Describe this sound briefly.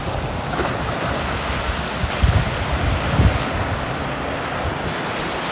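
Small ocean waves breaking and washing up onto a rocky shore in a steady hiss of surf.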